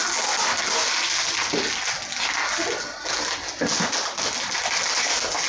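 Wrapping paper and gift packaging rustling and crinkling in irregular handling noises as presents are opened.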